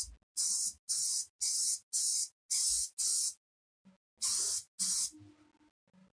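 Short hissing strokes, mostly in pairs, starting and stopping irregularly with a pause near the middle.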